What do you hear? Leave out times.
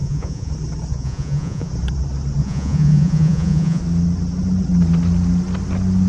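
A steady, high-pitched chorus of cicadas in the trees.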